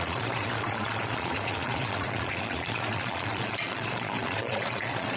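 Chicken curry gravy bubbling in a karahi over the flame: a steady hiss of simmering with a few faint clicks and pops.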